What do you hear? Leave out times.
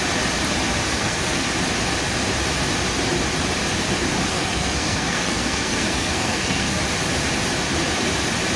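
A commuter train coach rolling along the track, heard from inside the passenger car as a steady rumble of wheels and running noise.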